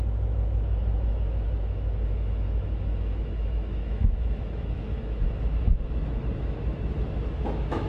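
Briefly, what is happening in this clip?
V/Line locomotive-hauled passenger train pulling out.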